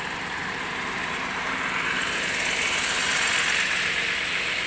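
Large intercity bus's diesel engine idling with a steady low hum, under a broad hiss that grows a little louder midway.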